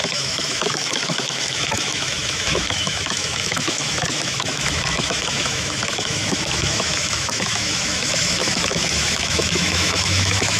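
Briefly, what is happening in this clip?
Steady rain pattering, a dense run of irregular drop ticks over an even hiss.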